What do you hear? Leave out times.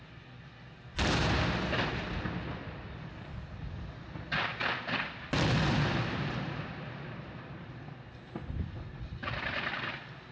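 Aerial firework shells bursting.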